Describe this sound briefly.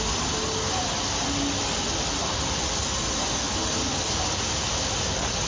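Skewered marinated prawns sizzling in a shallow layer of hot mustard oil in a frying pan, a steady soft hiss as the frying starts.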